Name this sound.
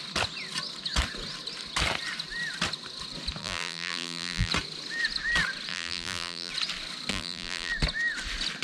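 hoe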